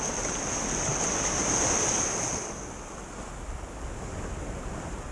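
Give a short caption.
Sea surf washing against shoreline rocks.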